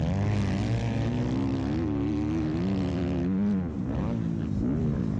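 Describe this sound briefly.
Motocross dirt bike engine being raced, revving hard and falling back again and again.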